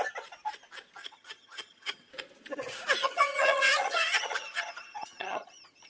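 Two young men laughing hard in rapid, breathy bursts, rising into a long, higher-pitched squealing laugh around the middle before it dies away near the end.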